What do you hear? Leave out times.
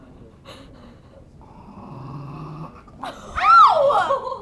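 Small dog growling in low rumbles.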